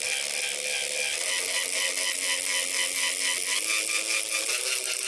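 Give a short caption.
LEGO 47154 clear 9V geared motor running with a regular clicking over its whine.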